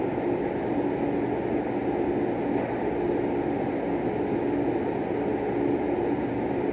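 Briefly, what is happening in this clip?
Steady rushing drone with a low hum, unchanging throughout; no balls are struck.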